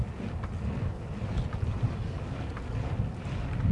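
Wind noise on a handheld phone's microphone: a low, uneven rumble with faint scattered ticks.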